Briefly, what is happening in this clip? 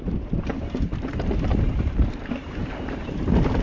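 Wind buffeting the microphone of a camera riding on a mountain bike, over the rattle and knock of the bike on rough dirt trail.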